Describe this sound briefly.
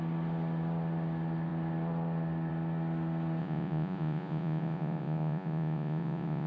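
A motor running at a steady speed: an even, unchanging drone held the whole time.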